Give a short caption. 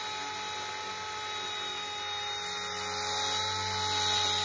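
C138 micro collective-pitch RC helicopter flying: a steady, high-pitched whine from its electric motor and spinning rotors, with slight shifts in pitch as it manoeuvres.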